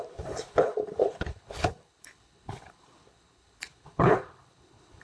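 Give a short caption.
A person chewing and crunching food close to the microphone: irregular sharp crunches and mouth noises with short pauses between them.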